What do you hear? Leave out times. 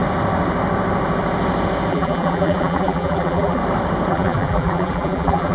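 An engine idling steadily with an even low throb.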